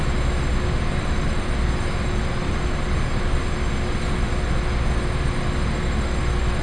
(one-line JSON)
{"title": "沙鹿區鹿峰里, Shalu Dist., Taichung City - In the train compartment", "date": "2017-01-19 10:33:00", "description": "In the train compartment, From Shalu Station to Qingshui Station", "latitude": "24.25", "longitude": "120.56", "altitude": "4", "timezone": "Asia/Taipei"}